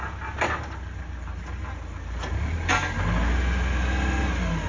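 CAT forklift engine running, with two sharp clanks, one about half a second in and one near three seconds; the engine gets louder around the second clank.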